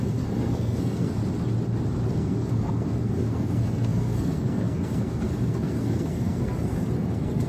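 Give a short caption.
Escalator running: a steady low mechanical hum and rumble, with a few faint clicks now and then.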